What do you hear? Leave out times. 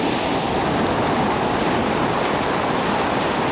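Ocean surf and foamy water washing up over the sand at the shoreline.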